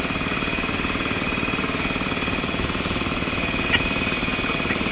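Ariens snowblower's single-cylinder engine running steadily, with a thin steady high whine over it.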